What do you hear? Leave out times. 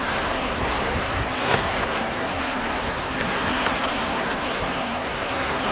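Steady rushing outdoor noise, with faint rustling and a few soft ticks as a sleeping bag is pulled out of its nylon stuff sack.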